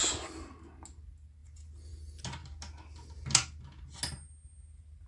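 A brief scraping rasp as a drill bit is worked by hand against a small 3D-printed plastic nozzle. Then scattered clicks and taps of small tools and objects being handled on a workbench, the sharpest about three and a half seconds in.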